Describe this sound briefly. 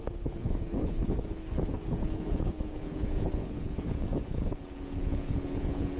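Royal Enfield Himalayan's 411 cc single-cylinder engine running steadily while the motorcycle is ridden, under heavy wind buffeting on the microphone.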